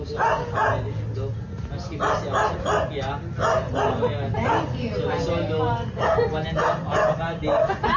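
A group of people talking among themselves, the words unclear, in several short stretches.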